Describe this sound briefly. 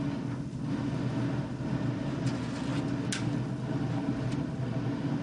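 Steady mechanical hum of a running motor.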